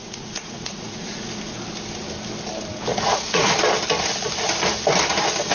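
Onions, ginger-garlic paste and green chillies sizzling in oil in a non-stick frying pan. About three seconds in, a wooden spatula starts stirring and scraping through the mixture, and the sound grows louder as freshly added garam masala is mixed in.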